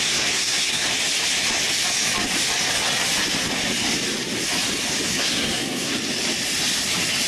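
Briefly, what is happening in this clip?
East African Railways class 59 Garratt steam locomotive working a train past, its exhaust coming as a steady, even chuffing over a constant hiss of steam.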